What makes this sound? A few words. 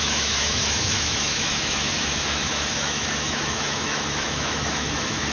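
pressure washer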